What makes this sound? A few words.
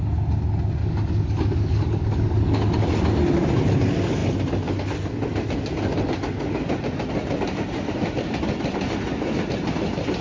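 train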